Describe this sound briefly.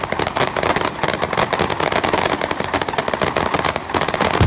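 Aerial fireworks going off in a dense, continuous run of rapid crackling pops.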